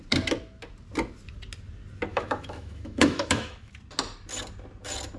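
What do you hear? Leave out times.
Hand ratchet clicking in short irregular runs as it loosens the tail light's 10 mm and 8 mm fasteners, mixed with sharper clicks and knocks of parts being handled.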